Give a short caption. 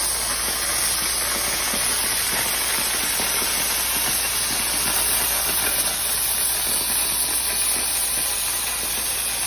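Hypertherm plasma cutter's torch cutting sheet steel on a CNC table, the arc and air stream giving a steady loud hiss.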